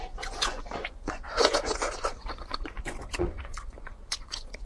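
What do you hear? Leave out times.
Close-miked eating of braised pork tail: wet chewing, biting and gnawing of meat and gristle off the bone. It is a dense run of small clicks and crunches, with several longer, noisier stretches.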